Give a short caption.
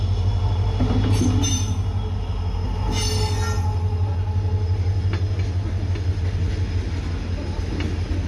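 Freight train rolling past a level crossing at close range.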